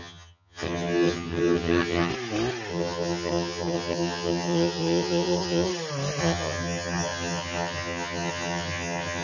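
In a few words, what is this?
chainsaw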